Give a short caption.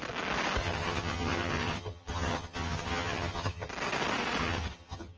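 Several handheld firework tubes firing together: a continuous hissing crackle of sparks, broken by occasional dull pops.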